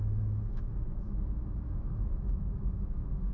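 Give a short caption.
A car driving along a paved road: a steady low rumble of tyres and engine.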